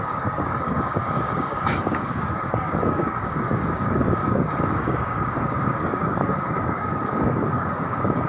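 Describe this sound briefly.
A road vehicle driving at a steady pace.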